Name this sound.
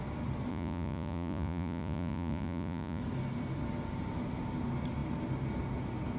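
machine hum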